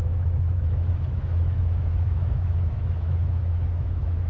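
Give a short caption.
Pontoon boat under way: a steady low rumble from its motor and the wind, with a constant hiss of water and air over it.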